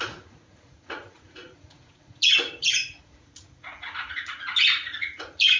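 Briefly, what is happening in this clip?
Budgerigars chattering, warbling and squawking in quick short calls: breeding-season courtship chatter.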